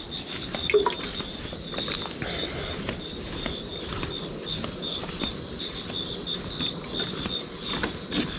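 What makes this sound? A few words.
insects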